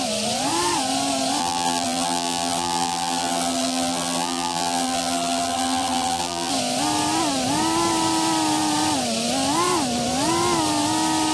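A 3-inch FPV quadcopter's brushless motors and propellers whining loudly. The pitch swoops up and dips again every few seconds as the throttle changes, with steady propeller hiss underneath.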